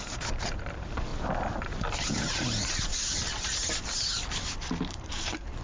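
A fishing pole being shipped back and handled while a hooked fish is brought in: irregular rubbing and creaking with scattered clicks and knocks, and a couple of brief hissing rubs near the middle.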